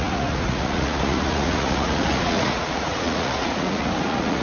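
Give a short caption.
Ocean surf breaking: a steady rush of large waves and white water.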